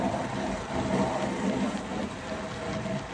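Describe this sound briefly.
Model train passenger cars rolling past on the track: a steady rumble and clatter of wheels on the rails, easing a little as the last car goes by.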